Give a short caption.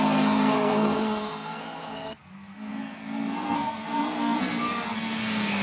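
Rally car engines.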